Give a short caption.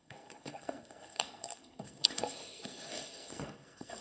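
Cardboard shipping box being opened by hand, its flaps and packing handled: irregular rustling and scraping.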